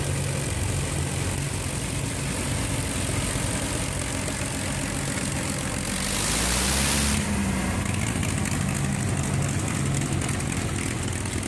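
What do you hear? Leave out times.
Avro Lancaster bomber taxiing with its four Merlin V12 engines running at low power, a steady deep drone.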